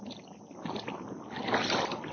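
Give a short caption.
Water splashing and sloshing in uneven strokes as feet wade through shallow seawater over a sandy bottom.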